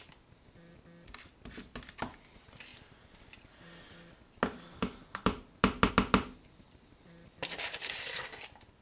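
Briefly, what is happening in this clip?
Metal spoon scraping and tapping against a plastic tub and a plastic ice cube tray in irregular clicks, as a damp powder mixture is scooped and mashed into the tray's cells.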